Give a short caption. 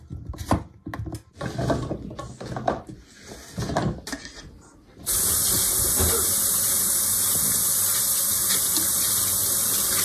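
Knife chopping on a cutting board.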